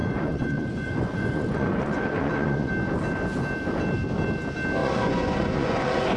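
BNSF GE ES44DC locomotive approaching on a freight train, its engine and wheels rumbling with wind on the microphone; about five seconds in, its multi-note air horn starts sounding for the level crossing. A thin steady high tone runs through the first part.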